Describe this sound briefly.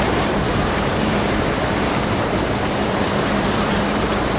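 Beneteau Gran Turismo 44 motor yacht cruising past: a steady rush of water from its bow wave and wake over a low, steady engine drone.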